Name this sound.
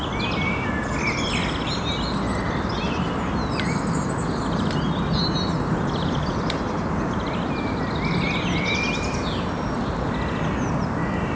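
bird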